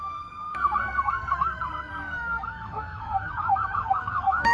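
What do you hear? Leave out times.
Several emergency-vehicle sirens, from an ambulance and fire engines, sounding at once. Slow wails rise and fall over fast yelps.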